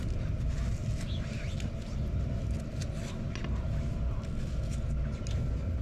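Chef's knife cutting raw chicken breast on a thick plastic cutting board: scattered light knocks and clicks as the blade meets the board, with one sharper knock about halfway through. A steady low rumble runs underneath.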